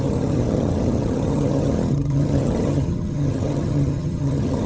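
A pair of Sundown Audio U-6.5 subwoofers playing bass frequency sweeps from a test track in free air, turned up hard with the cones at long excursion. A loud, low tone glides slowly at first, then from about halfway sweeps quickly up and down about once a second.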